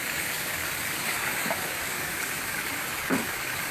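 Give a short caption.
Steady splashing of a small stream of water pouring from a bamboo spout into a pond.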